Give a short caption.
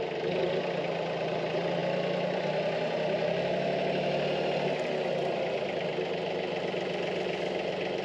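Branson 2515h compact tractor's diesel engine running steadily while its front loader works at a tree stump.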